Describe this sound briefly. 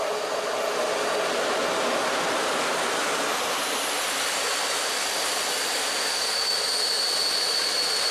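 Intercity passenger coaches hauled by an EP07 electric locomotive rolling slowly through the station.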